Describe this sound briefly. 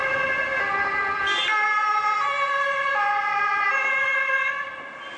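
Several German police two-tone sirens (Martinshorn) sounding at once, each switching between a high and a low note, their patterns overlapping out of step.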